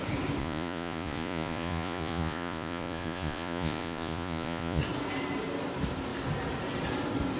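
Steady low rumbling room noise with a faint even hum running through it, and a few brief soft knocks.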